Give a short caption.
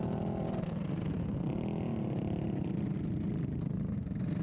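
Go-kart engine running at racing speed, heard from onboard the kart, with other karts' engines around it. It runs steadily.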